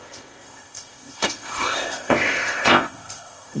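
Handling sounds of an upturned plastic pour cup being lifted off a canvas: a soft scraping rustle in the middle, then a sharp knock near the three-second mark. Faint scattered ticks sit underneath.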